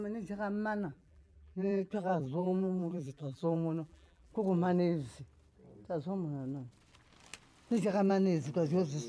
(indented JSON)
{
  "title": "BaTonga Museum, Binga, Zimbabwe - Janet and Luyando - colours of beets...",
  "date": "2012-11-12 11:40:00",
  "description": "…. during our following conversation, Janet is putting on various artifacts and parts of a bride’s beets costume while she’s explaining and telling stories of rituals and customs.… towards the end of this long real-time take, she mentions also the women’s custom of placing red beets on the bed, indicating to her husband that she’s in her menstrual cycle … (this is the image that you can hear the painter Agness Buya Yombwe in Livingstone refer to…)\n(in ChiTonga with summary translations)",
  "latitude": "-17.62",
  "longitude": "27.35",
  "altitude": "609",
  "timezone": "Africa/Harare"
}